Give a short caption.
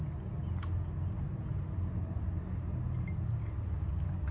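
A steady low background rumble with a few faint clicks.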